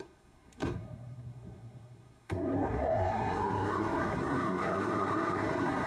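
Stand mixer's head lowered into place with one sharp clunk; about two seconds in its motor switches on, whining up in pitch over about a second and settling to a steady run as the dough hook turns through the flour.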